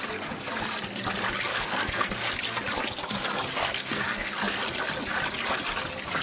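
A thick stream of liquid gushing from a large metal can into a glass tank of foaming orange soda, with a steady splashing, pouring sound that drops away abruptly near the end.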